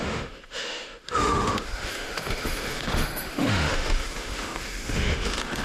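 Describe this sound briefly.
Full-suspension mountain bike descending a rocky, rooty dirt trail, heard close up from a chin-mounted camera: a steady rush of wind and tyre noise over dirt, broken by knocks and rattles from the bike over roots and rocks.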